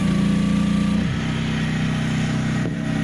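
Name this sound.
excavator engine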